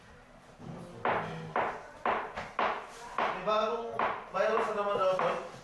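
Kitchen knife chopping on a cutting board: five sharp strokes about half a second apart, then a few more strokes under people talking.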